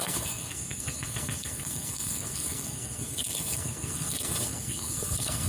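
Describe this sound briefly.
Dry grass rustling and scattered crackles as a Komodo dragon pulls and tears at a goat, over a steady high-pitched hiss.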